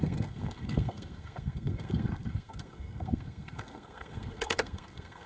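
A 14-foot sculling oar worked off a sailboat's stern, its blade swishing and churning the water in repeated strokes about once a second, with wind on the microphone. A brief clatter about four and a half seconds in.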